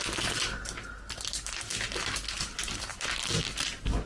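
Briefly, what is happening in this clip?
Food packaging being torn open and crinkled by hand, in irregular crackling bursts.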